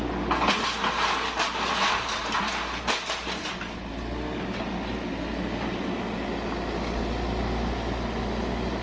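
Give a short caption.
Yanmar mini excavator's diesel engine running steadily.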